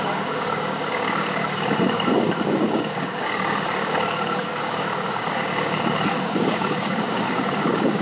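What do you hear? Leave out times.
A boat's engine running steadily, a low hum that holds at one pitch.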